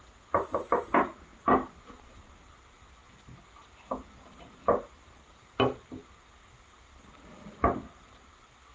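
Sharp clicks and taps of a Brunton pocket transit compass being handled on a wooden desk, its metal case and parts knocking as it is turned and opened. There is a quick run of about six clicks in the first two seconds, then four more single clicks spaced a second or so apart.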